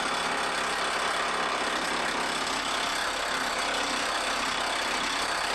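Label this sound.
impact wrench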